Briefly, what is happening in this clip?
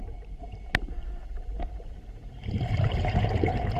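Scuba diver breathing through a regulator, heard underwater.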